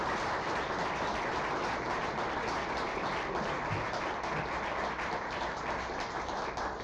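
Audience and panel applauding, a loud, steady clapping from many hands.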